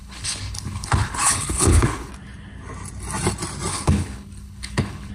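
Old Slant Six water pump being handled: four sharp knocks of the metal part, the loudest about one and a half seconds in, over a faint steady hum.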